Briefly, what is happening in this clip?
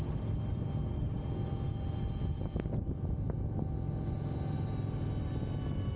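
Wind buffeting and road rumble from a motorcycle ride at speed.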